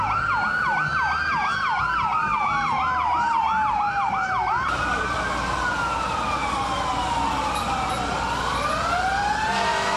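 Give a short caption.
Fire apparatus sirens sounding together.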